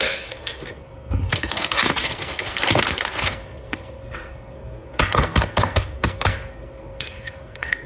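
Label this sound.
mixing bowl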